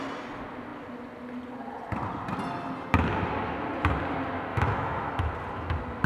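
Volleyball being hit during training: about half a dozen sharp smacks of hands on the ball and the ball striking the court, starting about one and a half seconds in, each echoing in the large sports hall.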